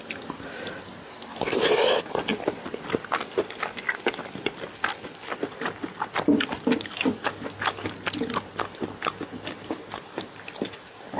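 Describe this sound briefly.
A person chewing and biting a meal of rice and fried chicken eaten by hand, close to a clip-on microphone: wet smacking mouth sounds with crisp crunches throughout, a few louder bites standing out.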